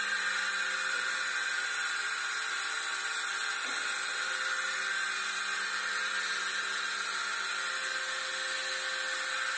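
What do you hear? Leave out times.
Milking machine's vacuum pump unit running steadily, a constant mechanical whine with a strong hiss.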